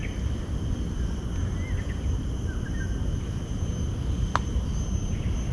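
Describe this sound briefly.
Insects buzzing steadily in several high-pitched tones.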